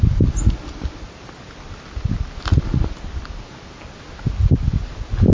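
Irregular low rumbles and thumps on the microphone of a handheld camera, coming in three clusters, with one sharp click about halfway through.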